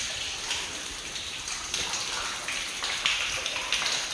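Water falling and splashing in a cave shaft, a steady patter like rain.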